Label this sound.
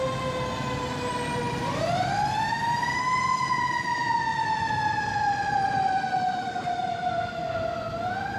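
fire truck siren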